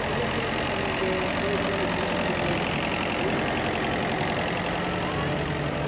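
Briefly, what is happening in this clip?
Vintage tractor engine running steadily as the tractor drives slowly past.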